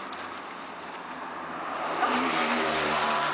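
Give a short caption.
Road traffic: a steady hiss of passing cars.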